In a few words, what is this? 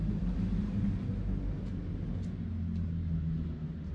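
car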